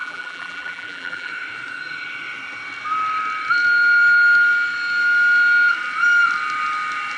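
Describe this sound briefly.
Sound decoder in a model ES1 electric locomotive playing through its small speaker: a steady electric hum.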